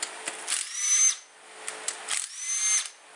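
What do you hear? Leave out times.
Cordless drill-driver with a socket extension spinning crankcase bolts out of an aluminium engine case.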